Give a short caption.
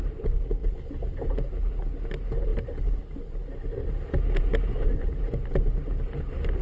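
Wind rumbling steadily on the microphone of a GoPro mounted on a boat on choppy harbor water, with scattered sharp snaps and knocks.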